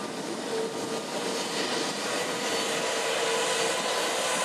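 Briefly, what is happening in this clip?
Airbus A330-200's Rolls-Royce Trent 700 turbofans running at taxi power as the airliner taxis, a steady rushing hiss.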